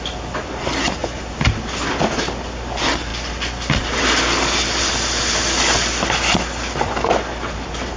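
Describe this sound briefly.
Stack of O-Pee-Chee hockey cards handled between the fingers, cards slid off the stack and flipped one by one.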